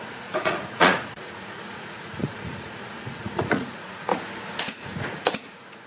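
Pneumatic nail gun firing a few sharp shots into pine boards in the second half, after some short knocks and scrapes of wood being pushed into place.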